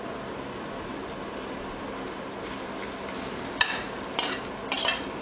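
Steady sizzle of a pot of chicken and vegetable sauce cooking on the hob. From about three and a half seconds in, a spoon clinks sharply several times against the bowl and the steel pot as cooked rice is scooped in.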